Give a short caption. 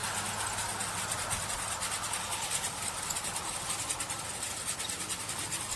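Outdoor wetland ambience: a steady low hum.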